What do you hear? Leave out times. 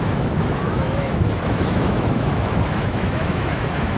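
Steady wind buffeting the microphone, mixed with surf washing onto the beach.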